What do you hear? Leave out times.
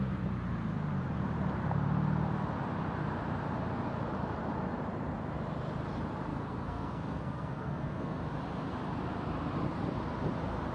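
Two EMD SD40-2-type diesel locomotives, each with a 16-cylinder EMD 645 engine, running as they pull an approaching ballast train.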